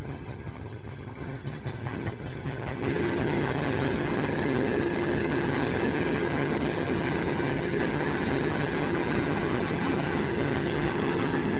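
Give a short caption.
Freight wagons of a heavy freight train rolling past close by: a steady rumble of steel wheels on the rails.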